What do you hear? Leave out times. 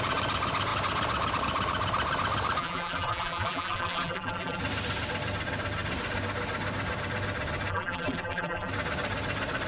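Homemade band saw running, its blade cutting through strapped bundles of corrugated cardboard.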